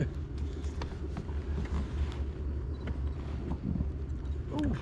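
Steady low motor hum, with light clicks and knocks from a fishing rod and line being handled.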